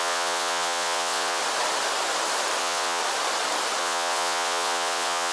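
Shallow mountain stream running over rocks and gravel: a steady, even rush of water.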